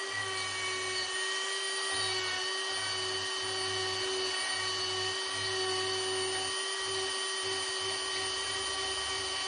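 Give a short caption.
Dremel rotary tool running at high speed with a steady whine as its bit carves wood.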